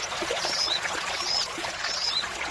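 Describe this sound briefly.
Heavy rain with water pouring and splashing, a steady rushing hiss. Over it a small bird calls with high chirps.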